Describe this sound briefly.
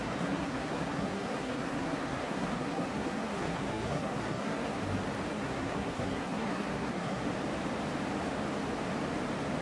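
Whitewater rapids rushing steadily over and around boulders.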